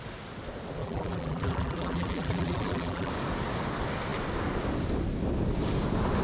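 Ocean surf breaking and washing up the sand, with wind buffeting the microphone as a low rumble; it grows louder about one and a half seconds in.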